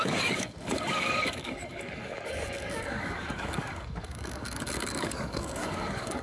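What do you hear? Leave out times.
Radio-controlled rock crawler's electric motor and gears whining as it crawls over rocks.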